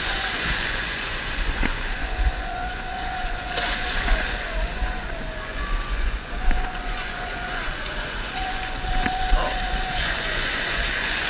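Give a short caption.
Small waves washing in over rocks at the water's edge.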